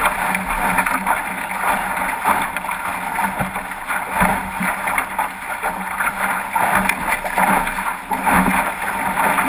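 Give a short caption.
Water rushing and splashing along the hull of a 505 racing dinghy sailing fast, with irregular slaps and knocks of water against the boat.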